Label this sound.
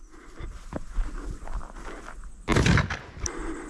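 dog whistle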